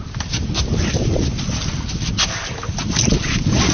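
Wind rumbling on the microphone on an open flats skiff, with scattered small splashes and knocks as the boat is poled through shallow water.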